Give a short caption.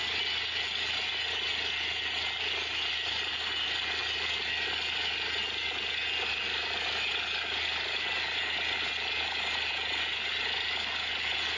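Truck-mounted borewell drilling rig running steadily: a low engine drone under a dense hiss of compressed air blasting water and rock cuttings out of the bore, the sign of a borehole that has struck plenty of water.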